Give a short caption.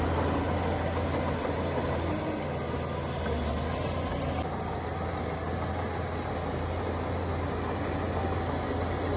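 Shantui crawler bulldozer's diesel engine running steadily under load as the machine pushes a blade full of dirt, with a deep, even drone.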